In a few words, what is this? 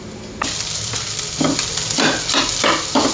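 frying oil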